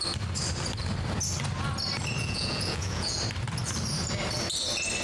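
A basketball being dribbled on a hardwood gym floor, with repeated bounces and players' shoes squeaking as they cut and defend.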